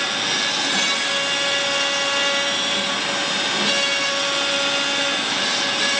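The router spindle of an X-Carve CNC, fitted with a 1/4-inch upcut spiral bit, runs at speed while it cuts a roughing pass into a wooden panel: a steady high whine over a continuous cutting noise.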